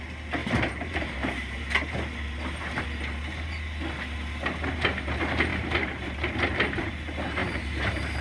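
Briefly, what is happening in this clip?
Automated side-loader garbage truck's engine running steadily, with repeated clanks and knocks from its mechanical arm as it grabs, lifts and empties wheeled trash carts.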